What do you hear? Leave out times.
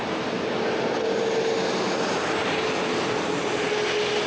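Boeing 787-8 Dreamliner's GEnx-1B turbofan engines running with a steady jet whine as the airliner taxis.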